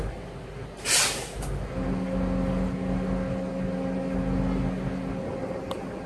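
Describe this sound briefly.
Vehicle engine running steadily.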